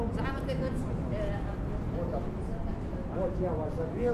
Hauptbahnhof, Frankfurt am Main, Deutschland - Street with voices
A recording in front of the station, voices in different languages are heard.